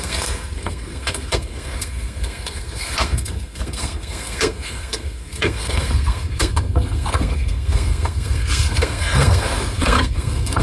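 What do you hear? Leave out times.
Wood fire burning in a sauna stove's firebox.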